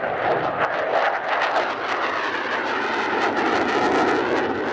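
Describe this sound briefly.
Twin J79 turbojets of an F-4EJ Kai Phantom II in a steep high-rate climb just after takeoff.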